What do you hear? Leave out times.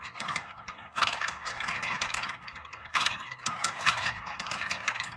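Small plastic marbles rolling and rattling through the plastic tubes and funnels of a marble run, clicking against one another as they collect in the bottom channel.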